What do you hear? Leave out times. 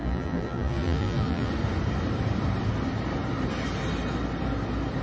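Diesel freight locomotives passing close by, a loud, steady rumble of engines and rolling wheels.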